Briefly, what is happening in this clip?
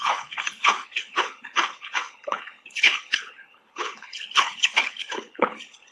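Close-miked wet chewing and lip smacking of a cupcake coated in matcha tea powder, a quick run of moist crackly clicks.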